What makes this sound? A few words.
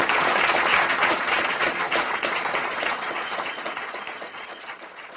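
applause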